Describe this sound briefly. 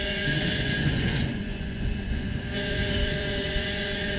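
A Spec Racer Ford Gen3's 1.6-litre Ford four-cylinder engine running hard at steady high revs, heard from on board the race car.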